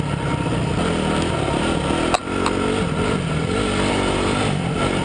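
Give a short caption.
Single-cylinder four-stroke engine of a Honda CRF trail bike running under way, its pitch rising and falling as the throttle is opened and closed. Late on, one sharp click.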